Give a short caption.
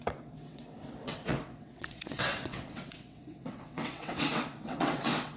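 Kitchen pots, pans and utensils being handled: irregular clinks, knocks and rattles, over a faint steady low hum.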